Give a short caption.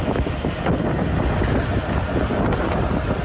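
Wind buffeting the microphone: a loud, uneven low rumble with irregular gusts.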